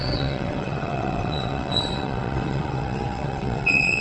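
Busy street traffic: a steady run of motorcycle engines and road noise, with a short high-pitched squeal near the end.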